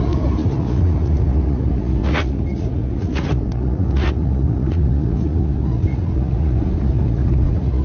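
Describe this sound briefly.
Steady low rumble of road traffic.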